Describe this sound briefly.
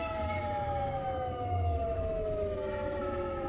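Several sustained whistle-like tones overlap, each sliding slowly down in pitch like a winding-down siren. They come from an experimental instrument of glass vessels and hoses being played.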